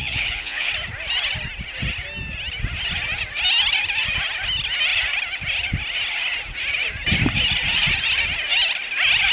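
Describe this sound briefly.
Seabird colony: many birds calling at once in a dense, continuous chatter, with an uneven low rumble underneath.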